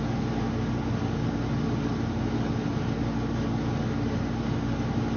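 Steady low hum with a faint hiss: room background noise.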